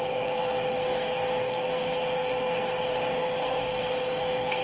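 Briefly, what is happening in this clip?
A steady mid-pitched electrical hum, unchanging throughout, with faint scattered ticks and light crackles as pomelo flesh is pulled apart by hand.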